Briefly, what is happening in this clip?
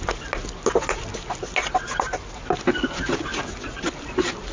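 Wooden spoon knocking and scraping against a skillet while mixing cooked rice and vegetables: irregular sharp clicks and taps.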